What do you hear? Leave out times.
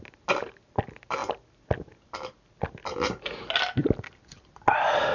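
A drink gulped from a glass jar in a series of swallows.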